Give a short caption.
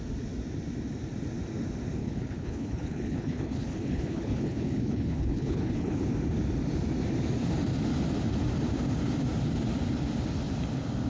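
Ocean surf breaking and washing up a sandy beach, with wind buffeting the microphone. The rush swells and eases as the waves come in.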